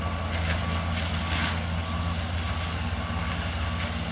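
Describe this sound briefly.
Forestry mulcher machine's engine running steadily under load, with its backup alarm beeping evenly as it reverses.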